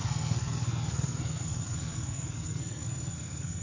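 An engine idling steadily, a low pulsing hum, with a thin steady high whine above it.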